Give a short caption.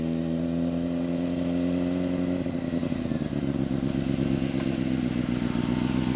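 Sport motorcycle engine running steadily.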